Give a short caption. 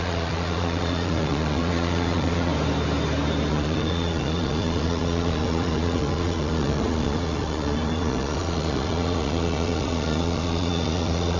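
Kubota BX2380 sub-compact tractor's three-cylinder diesel running steadily under load, driving a front-mounted Kubota BX2816 snowblower as it throws snow.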